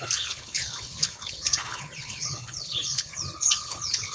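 Birds chirping: a quick series of short, high chirps, each falling in pitch, coming thicker in the second half, with a few sharp clicks among them.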